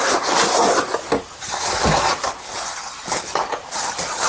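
Rustling and crinkling of a cardboard box, its paper insert and a plastic bag as a set-top box is unpacked by hand, with several light knocks.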